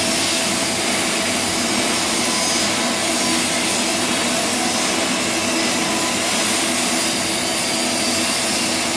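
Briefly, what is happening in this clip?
TIG welding arc on a pipe joint.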